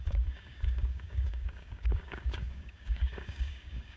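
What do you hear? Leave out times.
Ski-boot footsteps crunching through slushy spring snow in an uneven rhythm of thuds, with sharper crunchy clicks over them.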